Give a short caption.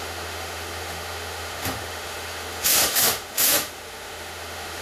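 Cordless drill/driver running in short bursts as it drives screws into a canoe's new vinyl gunwales.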